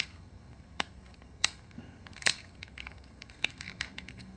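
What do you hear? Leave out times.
Hard plastic parts of a Takara Masterpiece MP-36 Megatron transforming figure clicking and snapping as they are folded into place by hand, with light handling rustle: about a dozen sharp, irregular clicks.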